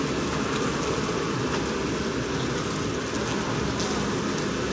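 A colony of Japanese honey bees humming steadily on the comb, the many wingbeats blending into one low, even drone.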